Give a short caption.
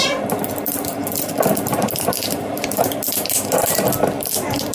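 Foil capsule on the top of a liquor bottle being peeled and twisted off by hand: an irregular run of small crinkles, crackles and clicks.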